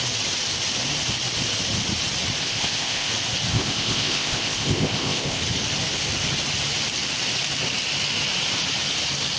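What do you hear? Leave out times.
Heavy rain pouring onto pavement and parked cars, a dense, steady hiss that holds at one level throughout.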